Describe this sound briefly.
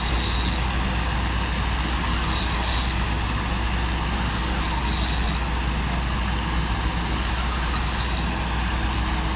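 Steady low rumble throughout.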